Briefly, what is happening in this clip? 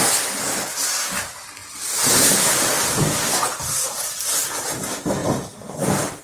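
Sailcloth of a freshly sewn mainsail rustling and crinkling as it is rolled up by hand, in uneven swells rather than a steady noise.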